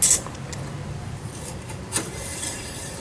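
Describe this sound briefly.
Scattered light metal clicks and scrapes of an engine oil dipstick being worked in its tube, in a few short clusters.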